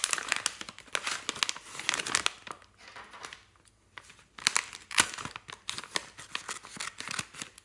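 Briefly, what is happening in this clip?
Plastic snack packaging crinkling and tearing as it is opened by hand.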